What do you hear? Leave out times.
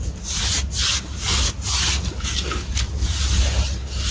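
Bristle paintbrush scrubbing stain onto a log in quick, repeated strokes, each a short soft swish.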